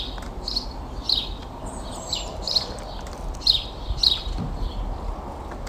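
A fork pricking puff pastry on a metal baking tray: a short, light, high tick each time the tines go through to the tray, about every half second, dying away after four or five seconds.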